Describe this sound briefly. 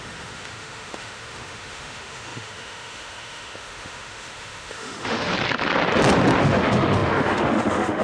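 Steady rain.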